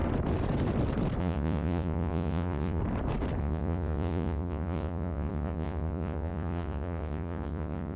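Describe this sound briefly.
Steady wind rushing over the microphone of a Yamaha V Star 1300 motorcycle riding at road speed, with the bike's running mixed into the low rumble.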